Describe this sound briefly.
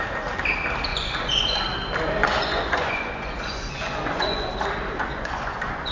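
Table tennis balls clicking off bats and tables, many short sharp knocks in quick runs from several tables at once, ringing in a large sports hall.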